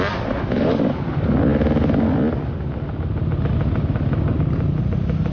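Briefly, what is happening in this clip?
Off-road dirt bike engine heard close up.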